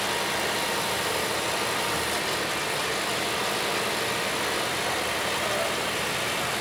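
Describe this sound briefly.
Mahindra tractor's diesel engine running steadily, with no change in speed.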